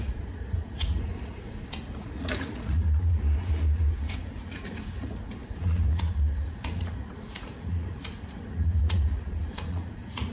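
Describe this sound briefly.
Kitchen knife cutting fresh coconut flesh into pieces by hand over a metal pot.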